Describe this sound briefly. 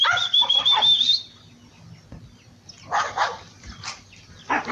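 Farm dogs barking in short bursts as they drive calves along a corral.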